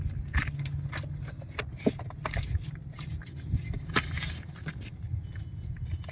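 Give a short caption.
Rustling, crackling and scraping of a folding reflective windshield sunshade as it is worked by hand against the inside of the windshield and its frame, with many small clicks and a steady low rumble underneath.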